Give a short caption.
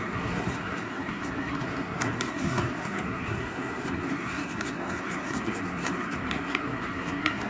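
Steady background hum with a faint high whine, over which come soft crinkles and rustles of origami paper being creased and folded by hand, with a few dull bumps against the tile floor.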